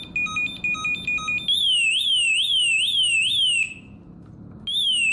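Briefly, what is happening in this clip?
Built-in alarm of a DESi mortise lock going off.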